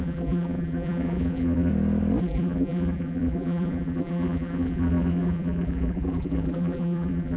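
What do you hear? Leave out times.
Dirt bike engine being ridden, revving up and dropping back again and again as the throttle is worked.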